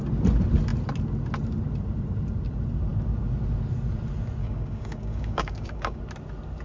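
Inside a moving car: a steady low rumble of engine and road noise, with scattered light clicks and rattles that come more often near the end.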